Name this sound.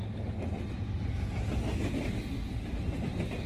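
freight train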